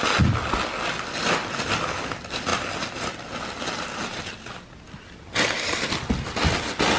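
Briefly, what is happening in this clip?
Clear plastic sheet crinkling and crackling as a Bernedoodle puppy noses and chews at it, in bursts with a couple of short lulls. A few dull knocks are mixed in.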